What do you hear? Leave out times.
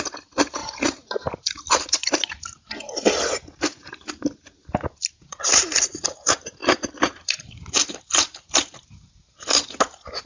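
Close-miked chewing with many irregular, sharp crunches: a person eating mouthfuls of kimchi with scorched rice (nurungji).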